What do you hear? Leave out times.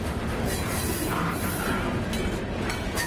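Loaded open-top coke hopper cars of a freight train rolling past close by: steady wheel-on-rail rumble with clickety-clack over the rail joints and brief high-pitched squeals now and then.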